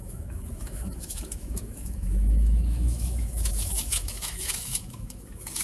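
Car engine and low road rumble heard from inside the cabin with the driver's window down as the car pulls away, the rumble swelling about two seconds in. A hissing crackle rides over it in the second half.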